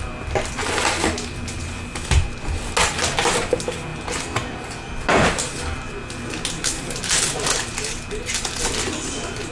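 Sports card boxes and packs being opened by hand: scattered crinkling and tearing of wrappers and cardboard, with a few sharp snaps, the loudest about five seconds in.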